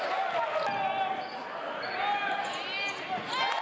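Basketball game sounds on a gym court: sneakers squeaking on the hardwood, a ball bouncing, and voices calling out.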